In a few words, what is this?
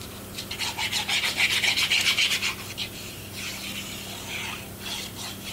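glue bottle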